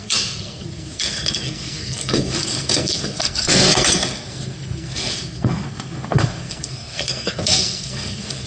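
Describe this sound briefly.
Aerosol cleaner sprayed from a can with a straw nozzle onto the crankshaft seal area of a diesel engine, in three long hissing bursts. Before that come scattered light clicks and knocks of tools being handled.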